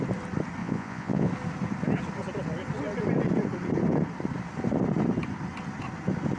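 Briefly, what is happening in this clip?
Engines of heavy construction machinery running steadily, with people talking indistinctly over them in bursts.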